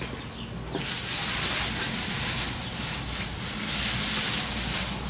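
Thin plastic masking film crinkling and rustling as it is grabbed and pulled down along the side of the motorhome. It starts about half a second in and swells and fades in several waves.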